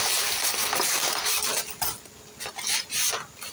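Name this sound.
plastic bag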